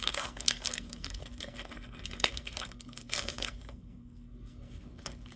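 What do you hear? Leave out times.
Foil wrapper of a Pokémon card booster pack being torn open and crinkled in the hands.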